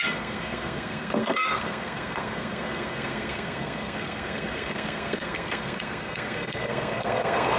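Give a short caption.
Small hard objects clinking and clicking on a workbench several times.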